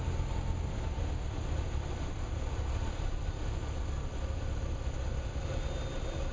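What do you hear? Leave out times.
Cessna 172's engine and propeller throttled back for landing, heard from inside the cabin as a steady low rumble with airflow noise.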